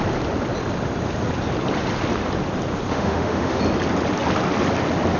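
Seawater washing and splashing against jetty rocks: a steady, even rush of water.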